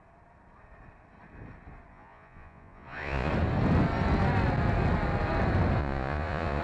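Quadcopter drone's electric motors and propellers, heard from a camera mounted on the drone. About three seconds in they spin up sharply to take-off power with a rising whine, then run loud with a buzzing propeller whine that wavers in pitch over a rushing noise.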